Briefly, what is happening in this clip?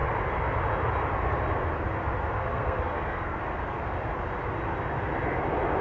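Boeing 787-8 Dreamliner's twin jet engines at takeoff power as the airliner rolls, lifts off and climbs away.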